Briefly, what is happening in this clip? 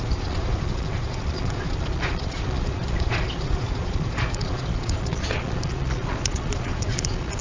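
Pet rat eating wet stew from a bowl: many small, quick clicks of licking and chewing.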